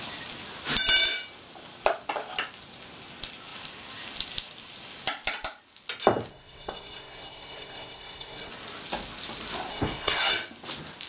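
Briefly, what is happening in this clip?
Pear fritters sizzling steadily in a frying pan, with scattered light clinks of a fork and fingers on a plate.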